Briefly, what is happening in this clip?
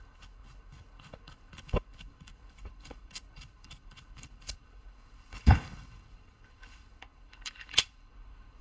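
Bench handling sounds as brown clay in a plastic bag is cut with a razor scraper.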